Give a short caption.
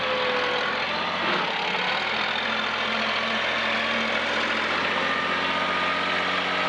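Lahman 30 skid steer's engine running steadily while the machine drives and turns.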